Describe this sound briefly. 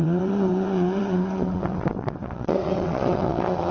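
Engines of autocross race vehicles, GAZ-51 trucks among them, revving hard on a dirt track.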